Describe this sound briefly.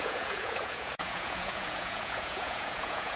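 Water rushing steadily as it swirls down into a whirlpool vortex.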